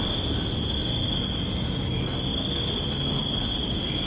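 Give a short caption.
Night-time insect chorus: a steady, high-pitched chirring that does not let up.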